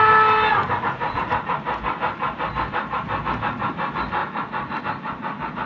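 Model railway train of four-axle passenger coaches rolling past, making rhythmic clicking at about five clicks a second that slowly fades as the last coach goes by. A steady horn-like tone of several pitches cuts off under a second in.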